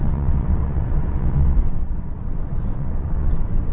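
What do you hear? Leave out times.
Road and tyre noise inside the cabin of a 2023 Volkswagen ID. Buzz Cargo electric van cruising at about 70 to 85 km/h: a steady low rumble with no engine note.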